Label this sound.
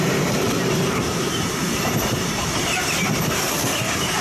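freight train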